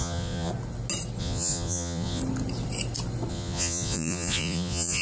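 A metal spoon clinking and scraping on a ceramic plate of rice while a child eats, with one sharp clink about a second in, a few lighter taps, and a short scrape near the end. Faint chewing between.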